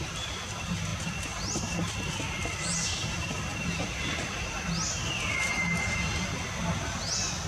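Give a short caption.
Outdoor ambience of animal calls.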